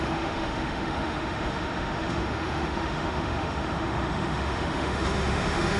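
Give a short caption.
Diesel fire engine idling steadily.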